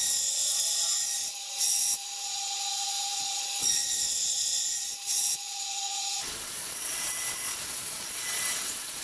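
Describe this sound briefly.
Milling machine spindle driving a Module 1 gear cutter through a gear blank held in a dividing head.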